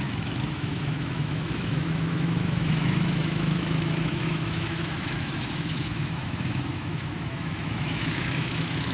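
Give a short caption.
Engine of the vehicle being ridden in, running steadily at a constant low hum while moving along a town street.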